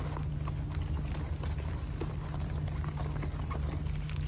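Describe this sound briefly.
Rustling and crinkling of a foil-lined freeze-dried meal pouch being pressed shut.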